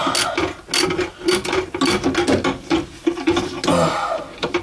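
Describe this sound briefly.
Irregular clicks, taps and knocks of hand tools and metal parts being worked.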